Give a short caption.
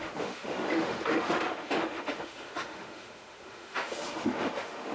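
Irregular knocks, clicks and scrapes of a person climbing into a large wearable robot-suit frame from behind and stepping snowboard boots into the bindings in its feet.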